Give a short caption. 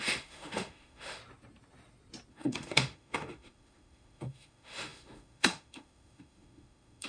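Scattered light clicks and taps, irregular and spaced out, as a black acrylic plate is slid along an aluminium extrusion rail and its small screws and T-nuts are fitted with a hex key.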